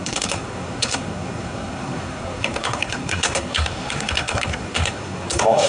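Computer keyboard typing: a few keystrokes near the start, then a quick run of key clicks through the second half.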